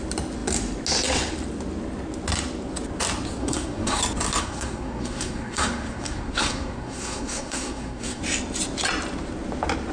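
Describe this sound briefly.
Knife work on a cutting board while filleting trout: irregular sharp clicks, taps and light scrapes of the blade and utensils.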